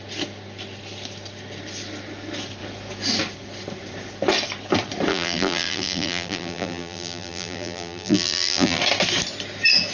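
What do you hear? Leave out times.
Irregular metal clanks, knocks and scrapes as an Audi RS6 automatic gearbox is levered and wiggled away from its engine with a pry bar, coming in clusters with short pauses between.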